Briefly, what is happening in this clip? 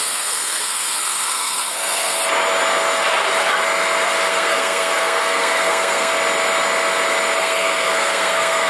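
Abrasive blast cabinet blasting small brass gas fittings.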